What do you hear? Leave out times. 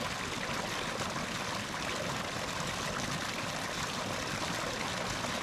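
Irrigation water gushing from a pipe outlet and splashing into an earthen channel, a steady rushing of water.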